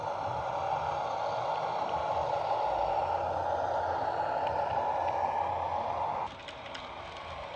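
Sound decoder of a Rivarossi ALn 668 diesel railcar model playing its diesel engine running sound through the model's small speaker as the railcar moves. The sound drops away abruptly about six seconds in, leaving a quieter background with faint clicks.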